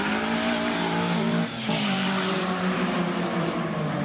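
Two Honda four-cylinder engines, an H22 and a B-series in an EG Civic, revving hard as the cars launch side by side from a standing start. The pitch climbs steadily, drops with an upshift a little under two seconds in, then climbs again as they pull away.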